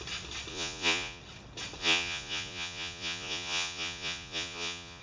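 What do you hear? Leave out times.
Hand trigger spray bottle squirting soapy water onto a compressor's wheelbarrow tire to find an air leak.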